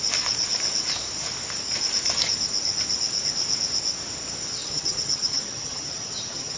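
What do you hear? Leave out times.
Insects trilling.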